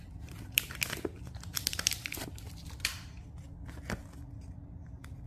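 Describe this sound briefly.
Paper rustling and crinkling as a tape-covered paper cut-out is handled and bent, with scattered short crackles and a couple of brief tearing sounds.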